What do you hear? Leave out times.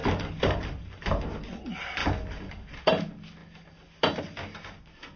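Irregular knocks and clunks as a metal pipe roller is shifted and set against timber cribbing under a heavy machine being moved.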